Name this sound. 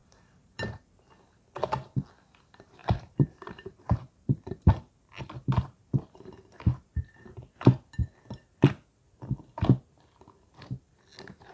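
slime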